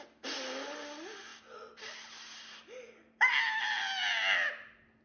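A woman's voice acting out labour: breathy straining groans with a rising pitch, then a loud, high-pitched cry starting about three and a half seconds in and fading out about a second later.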